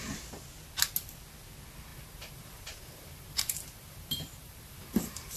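Scissors snipping through a small scrap of white cardstock to cut around stamped words: faint, short snips, a few in quick pairs, spaced irregularly.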